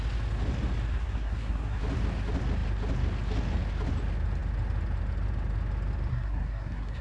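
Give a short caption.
Vehicle engine running steadily, heard from inside its cab, with most of its energy deep and low.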